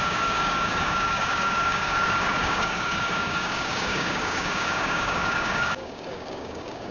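Loud, steady rush of wind and passing highway traffic with a thin, steady whistle-like tone over it. Both cut off abruptly about six seconds in, giving way to a quieter, steady rush.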